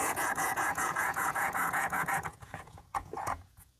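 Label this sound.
knife sharpener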